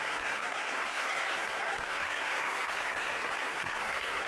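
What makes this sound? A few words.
applause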